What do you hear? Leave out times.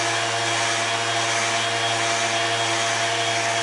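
A few faint scrapes of a utility knife cutting frayed binding off a willow cricket bat.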